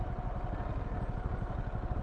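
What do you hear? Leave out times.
Hero XPulse single-cylinder motorcycle running steadily while riding off-road on knobby tyres.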